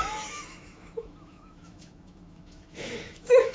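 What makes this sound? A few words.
laughter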